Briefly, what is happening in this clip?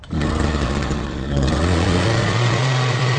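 Two-stroke backpack brush cutter engine pull-started with the throttle slightly open.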